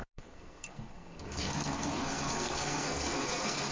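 Kitchen tap running into a deep stainless-steel sink, the water coming on about one and a half seconds in and then flowing steadily.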